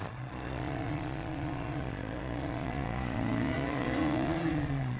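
KTM RC 125's single-cylinder four-stroke engine pulling away from a standstill and accelerating through the gears. The revs climb, drop at a gear change about two seconds in, climb again and ease off near the end.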